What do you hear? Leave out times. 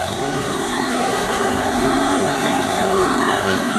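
Square-body pickup truck's engine working hard through a mud bog pit.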